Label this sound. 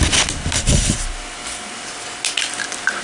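marker writing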